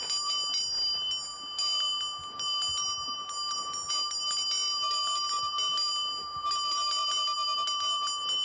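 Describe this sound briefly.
Loud, almost unbroken ringing of a cowbell hung on a grazing cow's neck strap, jangling as the cow feeds, with a few brief breaks.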